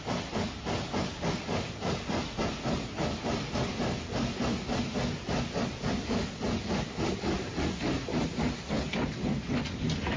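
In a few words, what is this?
steam locomotive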